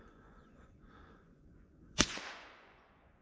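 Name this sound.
rifle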